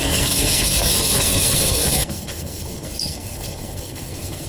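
Steel card scraper rubbed back and forth on a wet 5000-grit water stone: a gritty rubbing hiss of the polishing stage. It stops abruptly a little over two seconds in.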